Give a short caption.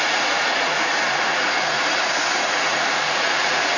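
Saab 2000's Allison AE2100A turboprop engines running at ground idle with a steady propeller drone.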